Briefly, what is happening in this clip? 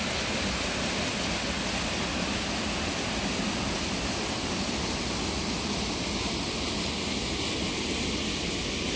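Small waterfall pouring over rock ledges and foaming across a shallow rocky stream bed: a steady, unbroken rush of water.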